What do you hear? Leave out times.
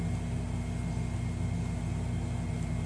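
Steady low mechanical hum, like a running appliance or fan, with a few faint clicks.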